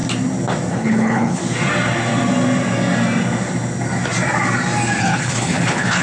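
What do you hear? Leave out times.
A few sharp clicks of LEGO plastic pieces being pressed onto a LEGO plate.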